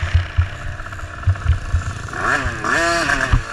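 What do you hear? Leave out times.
Small dirt bike engine revving up and down through the gears as the bike races over a dirt track, heard from on the bike with wind and bump rumble on the microphone.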